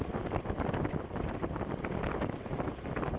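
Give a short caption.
Adventure motorcycle riding on a loose gravel road: wind noise on the microphone over a steady rumble of tyres, with a constant crackle of small ticks from the gravel.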